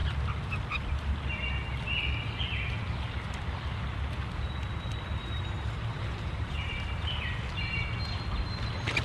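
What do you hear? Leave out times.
Wild birds calling at a feeder: short chirps come and go over a steady low outdoor rumble.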